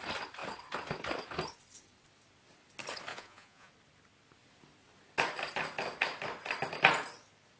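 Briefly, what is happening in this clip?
Small metal parts, thin wire and plastic tubs being handled with gloved hands.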